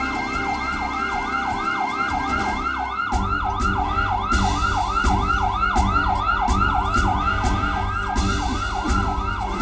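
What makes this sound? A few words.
siren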